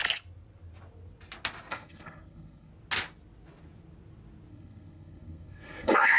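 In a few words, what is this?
voice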